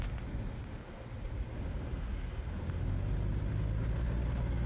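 A four-wheel-drive vehicle driving along, its engine and running gear making a steady low rumble; the level dips about a second in, then builds again.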